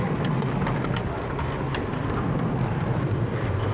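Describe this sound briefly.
Model train running on a club layout, with scattered light clicks from the wheels and track over a steady background noise.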